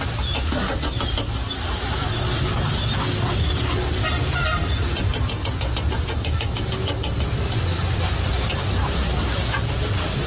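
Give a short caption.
A metal bench scraper chopping and scraping chicken on a hot flat-top griddle: sharp clacks of the blade on the steel plate.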